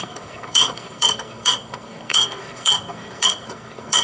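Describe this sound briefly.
Big wooden bird-chaser whirligig turning in the breeze.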